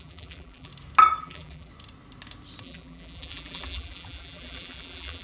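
Butter and olive oil sizzling in a pot as the butter melts, starting about two and a half seconds in and settling into a steady sizzle while it is stirred with a silicone spatula. About half a second in, one loud metallic clink that rings briefly.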